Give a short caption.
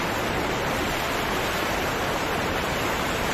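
Steady, loud wind noise buffeting the microphone of a motorcycle moving at road speed, an even rush with no engine note or other sound standing out.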